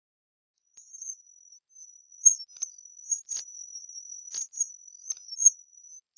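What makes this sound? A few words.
cedar waxwing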